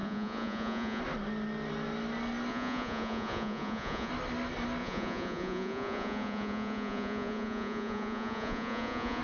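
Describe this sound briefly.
Ford Cortina's engine heard from inside the cabin, driven hard.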